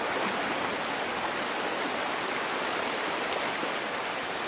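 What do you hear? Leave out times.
Creek flowing steadily: an even, unbroken rush of running water.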